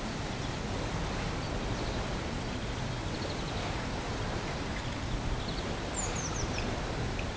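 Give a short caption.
Steady background rush of a zoo penguin enclosure.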